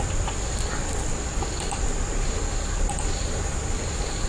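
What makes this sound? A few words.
computer mouse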